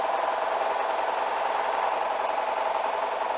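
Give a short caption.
Hoover front-loading washing machine spinning, its motor's high whine rising slowly and steadily as the drum picks up speed.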